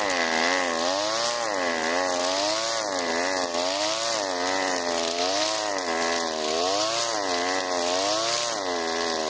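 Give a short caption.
Alpina Star 55DP two-stroke gas trimmer idling.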